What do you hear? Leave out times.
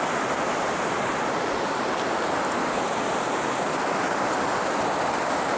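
Waterfall.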